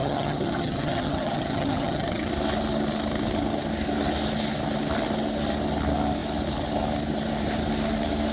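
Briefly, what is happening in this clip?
Medical helicopter lifting off and climbing away overhead, its rotor and turbine engines running at a steady, loud level.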